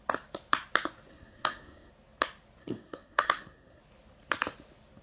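Silicone push-pop bubble fidget toy being popped by a child's fingers from its loud side: about a dozen sharp pops at uneven intervals, some in quick pairs.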